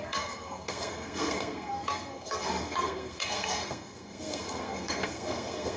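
Chopsticks and a metal spoon clinking and scraping against a large soup bowl while eating, with sharp clinks at irregular intervals.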